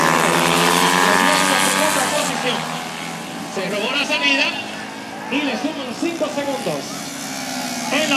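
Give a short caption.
Several 70 cc street-class racing motorcycles passing close at speed, their engines revving high at several pitches at once.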